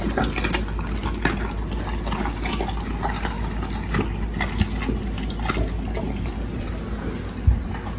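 A dog eating small pieces of carrot off a hard floor, with wet chewing and many small irregular clicks. A short thump comes near the end.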